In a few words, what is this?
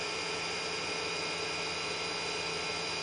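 hum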